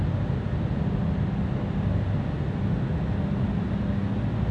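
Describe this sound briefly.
Low, steady drone of marine diesel engines from a tugboat working a small cargo ship along the river.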